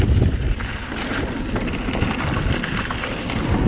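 Mountain bike ridden down a trail: wind buffeting the microphone and a rough rumble from the tyres over the ground, with scattered clicks and rattles from the bike. It runs a little quieter about a second in.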